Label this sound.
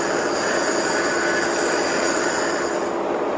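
welding arc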